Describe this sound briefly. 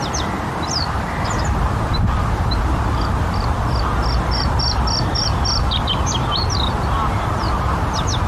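Male bluethroat singing in scattered phrases of short, high chirps and clicks.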